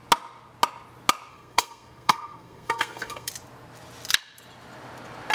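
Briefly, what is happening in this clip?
Hatchet chopping kindling on a wooden chopping block.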